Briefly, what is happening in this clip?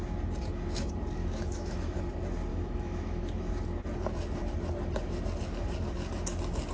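Fillet knife sawing into a peacock bass just behind the gill: soft, repeated scraping and rubbing of the blade through scales and flesh, with faint ticks, over a steady low hum.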